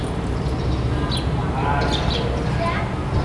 赤崁村, Baisha Township - Small village
In the square, in front of the temple, Faced with the village market
Zoom H2n MS+XY
22 October 2014, 11:37